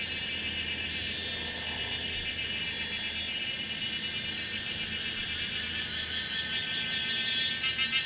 水上巷, 埔里鎮桃米里 Taiwan - Cicadas sound
Cicadas sound, Traffic Sound
Zoom H2n MS+XY
10 June 2015, 17:04